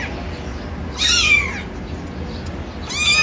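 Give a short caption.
Young kitten meowing.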